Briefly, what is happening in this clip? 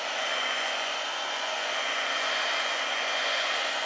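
Electric heat gun blowing steadily, its fan and hot air making an even rushing noise with a faint high whine.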